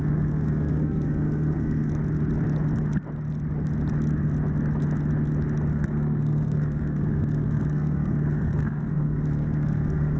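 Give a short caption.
Ducati Monster S2R's air-cooled L-twin engine running at a steady highway cruise, its low note held constant, under a hiss of wind and wet-road spray.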